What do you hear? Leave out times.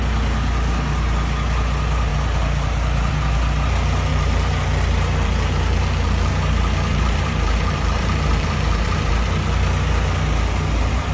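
Mitsubishi 550-horsepower turbocharged marine diesel engine running steadily, heard up close in the engine room.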